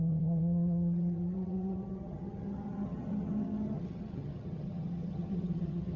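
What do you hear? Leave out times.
Honda Civic Type R's four-cylinder engine heard from inside the cabin at track speed, its pitch climbing as it pulls and dropping away as it brakes and changes gear, several times.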